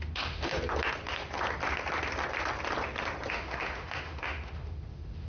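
A small audience applauding, individual claps distinct, starting just after the reader is called up and dying away about four and a half seconds in.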